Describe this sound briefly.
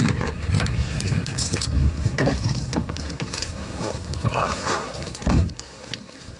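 Keys jangling and scattered clicks and knocks of a car's door and fittings from inside the cabin.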